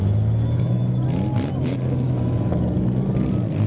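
Several six-cylinder demolition-derby car engines running and revving, rising and falling in pitch. A couple of short bangs, around one and a half seconds in and again near the end, are typical of car-body impacts.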